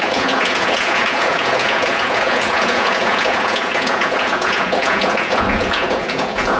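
Concert hall audience applauding: dense, steady clapping from many people, following the announcement of the conductor.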